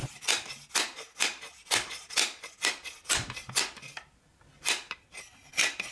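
About a dozen heavy hammer blows, roughly two a second with a short pause midway, driving the gear train out of a Somfy tubular motor's tube.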